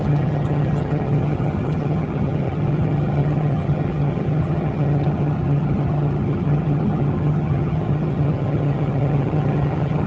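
Steady cabin roar of a Boeing 777-200 airliner in flight: the low rush of engines and airflow through the fuselage, with a faint steady whine above it.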